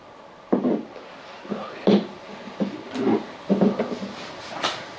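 Small glass bottle handled and set down on a tabletop: a string of light knocks and clicks, the sharpest about two seconds in.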